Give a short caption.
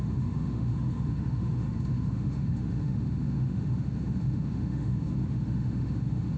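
Steady low cabin drone of a Boeing 757 in its climb, the jet engines and rushing air heard from inside the passenger cabin.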